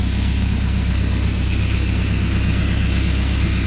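Freshly rebuilt Mercruiser 170 3.7-litre inline-four marine engine idling steadily at about 750 RPM, its exhaust run through a makeshift wooden muffler.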